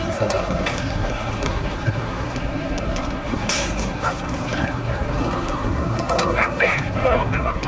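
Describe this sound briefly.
An outdoor tornado warning siren sounding on one steady pitch, heard from inside a moving car over its road noise.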